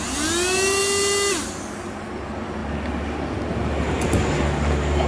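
Small toy DC motor spinning a saw blade made from a soda bottle cap: a whine that rises in pitch as it spins up, runs for about a second, then winds down about one and a half seconds in. A steady low hum follows for the rest of the time.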